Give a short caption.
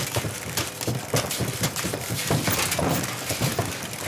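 A homemade vacuum cleaner built onto a push lawnmower running wild, with a loud, continuous clatter of knocks, cracks and breaking crockery and wood.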